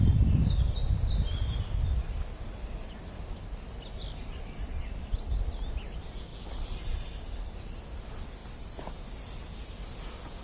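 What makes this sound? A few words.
forest ambience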